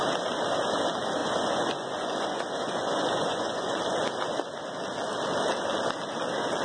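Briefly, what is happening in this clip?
Steady rushing noise of water from floodwater and a river that has overflowed its banks.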